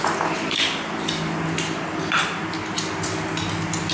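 A few light, separate clinks of eating utensils against ceramic bowls, spread over a few seconds.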